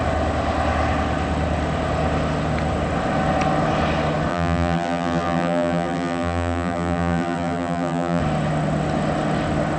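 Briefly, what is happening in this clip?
Two Norfolk Southern EMD GP38-2 diesel-electric locomotives pass at a steady pace, their 16-cylinder diesel engines running with a low, even hum over the rumble of the train rolling on the rails.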